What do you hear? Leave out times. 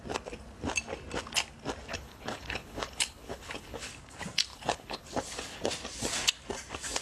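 Close-miked eating of chicken feet in chilli sauce: a steady run of chewing and biting, with crunching and sharp wet clicks as the skin and cartilage are chewed.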